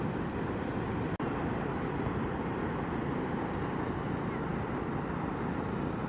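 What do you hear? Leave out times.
Steady outdoor noise of wind and surf at the water's edge.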